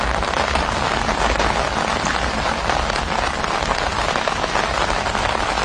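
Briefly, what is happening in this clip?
Steady rain falling, a dense, even patter of many small drops.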